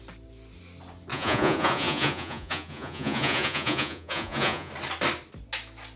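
Rustling, scraping and light knocks of kitchen things being moved about by hand, over a faint steady low hum. The handling starts about a second in and eases off near the end.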